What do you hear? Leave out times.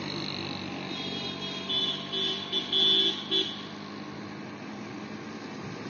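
Vehicles driving round a hill-road hairpin bend.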